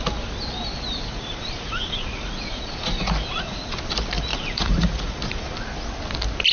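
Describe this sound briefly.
Several birds chirping and calling now and then.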